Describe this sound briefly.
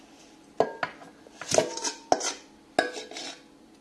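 Clinks and knocks of a ceramic spoon and chicken pieces against a stainless mixing bowl and a rice cooker's inner pot.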